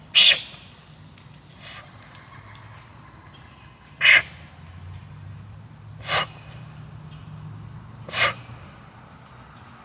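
A man's sharp, forceful breaths from the strain of one-arm heavy kettlebell presses: four hard exhalations about two seconds apart, the first the loudest, with a fainter breath between the first two.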